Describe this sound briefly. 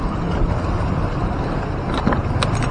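Steady low rumble of road and wind noise from a bicycle riding along a street.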